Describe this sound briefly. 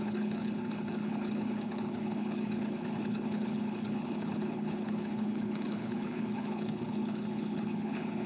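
Steady low machine hum, with a few short, sharp clicks of a kitchen knife against a plastic cutting board as clam meat is sliced.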